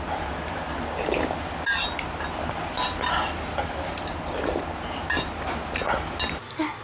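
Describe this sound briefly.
Stainless-steel spoon clinking and scraping against a stainless-steel bowl in a run of irregular sharp clinks, with slurps of spicy beef soup broth in between.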